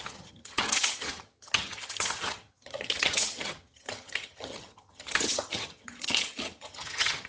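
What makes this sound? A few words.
slime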